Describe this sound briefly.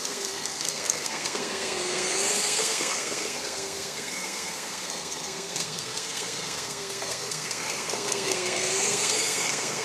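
LEGO 9V train motor pulling a BNSF locomotive and freight cars round a loop of metal-railed track: a steady electric whine that wavers regularly in pitch.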